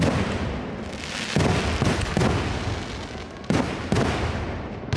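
Aerial firework shells bursting overhead: a series of loud booms, about one every second or so, some in quick pairs, each trailing off in crackle and echo.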